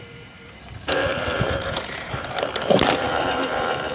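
Traxxas TRX-4 RC crawler driving: a steady whine of its electric motor and gears starts about a second in, with one sharp knock about three seconds in.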